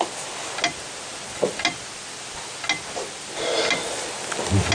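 A clock ticking faintly, one tick a second, with a few softer knocks and rustles of movement between ticks and a soft low thump just before the end.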